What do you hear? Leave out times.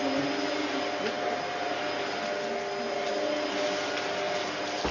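Vacuum cleaner running with its hose nozzle worked over fabric floor cushions: a steady rush of air with a hum of a few steady tones.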